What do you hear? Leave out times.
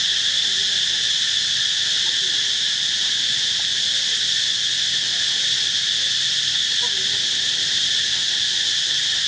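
Steady, high-pitched drone of an insect chorus, even and unbroken throughout.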